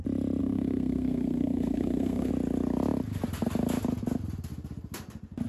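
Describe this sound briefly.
Small 110cc single-cylinder gasoline engine of a homemade tube-frame buggy running as the buggy drives over rough ground.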